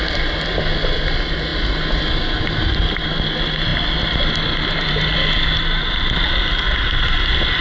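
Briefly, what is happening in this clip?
Underwater hum of a boat's engine and propeller running in the distance: a steady drone whose tone slowly shifts as the boat moves.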